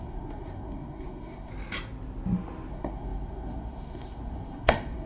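Plastic wrap being cut with a knife and peeled off a screwdriver-set case: a few short, sharp clicks and crackles, the loudest about four and a half seconds in.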